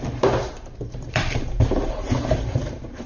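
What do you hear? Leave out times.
Cardboard shipping box being handled by hand, its flaps and crumpled kraft packing paper rustling.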